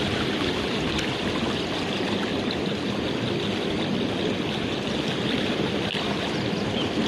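Steady rushing of flowing canal water.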